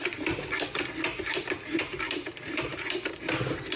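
Schneider breaker motor mechanism's manual charging handle being pumped, its ratchet clicking fast and fairly evenly, about four or five clicks a second, as it winds up the stored-energy closing spring. The handle takes about six or seven strokes to charge the spring, after which the breaker can be switched on again.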